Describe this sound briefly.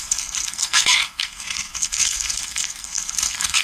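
Knife cutting and shaving a dry bar of soap, breaking off brittle flakes: steady crisp crackling and scraping, broken by many sharp cracks as pieces snap off.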